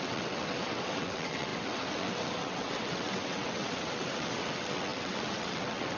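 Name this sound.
noise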